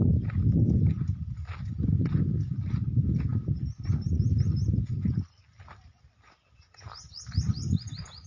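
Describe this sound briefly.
Footsteps crunching through dry grass and stubble as a person walks across a field, with wind buffeting the phone's microphone in long, uneven low gusts.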